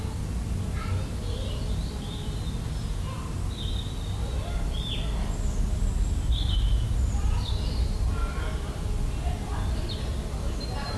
Soundscapes > Nature
Ambient garden sounds, children and plane passing, birdsong and bees
Ambient garden sounds in the south-east of England, April UK, 5pm, children and a plane passing, birdsong and bees
garden, ambient, woodland, ambience, insects, bees, aeroplane, nature, forest, plane, birds, field-recording, spring, airplane, birdsong, bird